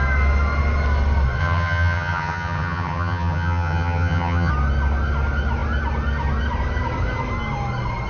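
Several fire engine sirens sounding at once, slow wails overlapping with quicker yelping sweeps in the middle. A deep steady drone runs underneath, drops out about one and a half seconds in and comes back for a few seconds.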